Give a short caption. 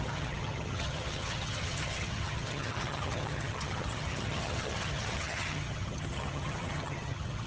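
Small lake waves lapping and splashing against shoreline rocks.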